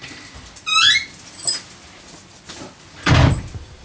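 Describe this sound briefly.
A door being opened and someone stepping out.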